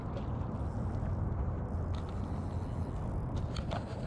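Steady low rumble of wind buffeting the microphone, with a few faint clicks about three and a half seconds in.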